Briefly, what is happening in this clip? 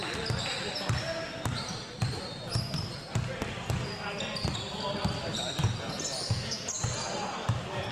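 Basketball being dribbled and bounced on a hardwood gym floor, a run of short thuds, under indistinct voices of players and bench calling out, all echoing in a large sports hall.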